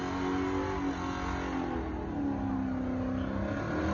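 Car engine held at high revs during a burnout, its pitch dipping about halfway through and climbing again near the end, with a noisy hiss over it from the spinning tyres.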